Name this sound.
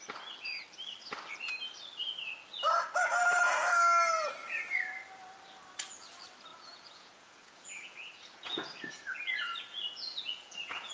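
rooster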